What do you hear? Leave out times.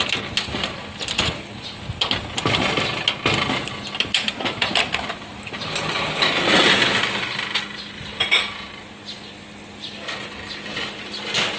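Metallic clicks, knocks and rattles from an aluminum sliding screen door and its lock hardware being handled, with a scatter of sharp clinks throughout.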